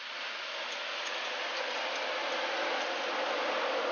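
Class 91 electric locomotive moving off under power, its running noise steadily growing louder, with a hum in the middle range strengthening toward the end and a few light clicks.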